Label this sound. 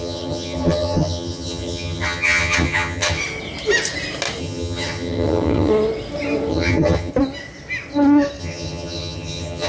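insect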